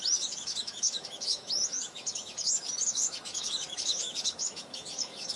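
Sunbirds twittering: a dense, unbroken stream of quick, high chirps, many of them short downward-sweeping notes.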